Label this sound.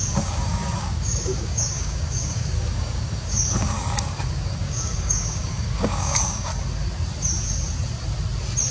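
chirping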